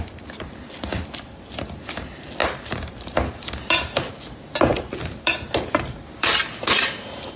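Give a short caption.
Chef's knife chopping boiled chicken meat finely in a stainless steel bowl, the blade knocking and scraping on the metal in an uneven run of sharp clicks.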